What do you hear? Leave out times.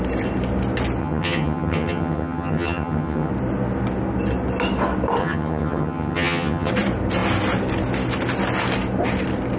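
Handling noises as roasted red peppers are taken from a plastic freezer bag and packed by hand into glass mason jars: scattered light clicks and clinks of glass.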